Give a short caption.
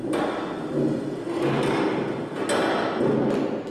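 Metal-legged plastic chairs being pushed around and set down on a hard floor: a string of sharp knocks and clatters.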